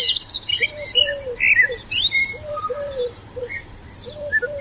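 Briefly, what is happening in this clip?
Birdsong.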